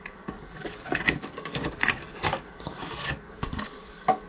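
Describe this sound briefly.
Cardboard packaging being handled.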